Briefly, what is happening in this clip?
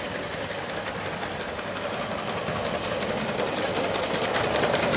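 Gauge 1 model trains running past on garden railway track: a fast, even mechanical clatter of wheels and running gear.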